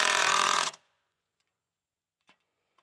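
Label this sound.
cordless drill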